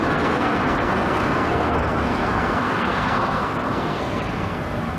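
Road traffic noise: a passing vehicle's road noise, loudest at the start and fading away steadily.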